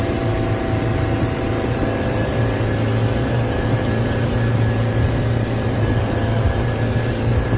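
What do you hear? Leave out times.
Motorboat engine running steadily at speed with a low hum, over the rush of its wake and spray.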